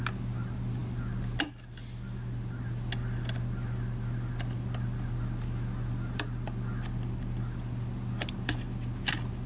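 Scattered sharp clicks and taps as the metal Wi-Fi antenna plate of a 2011 Mac Mini is worked loose by hand, the loudest click about one and a half seconds in, over a steady low hum.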